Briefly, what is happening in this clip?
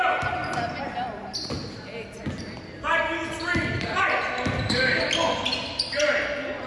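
Basketball dribbling on a hardwood gym floor during play, with players' and spectators' voices and shouts ringing around a large echoing gym.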